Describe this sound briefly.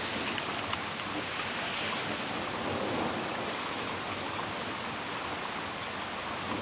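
Steady heavy rain falling, with rumbles of thunder rolling in over it.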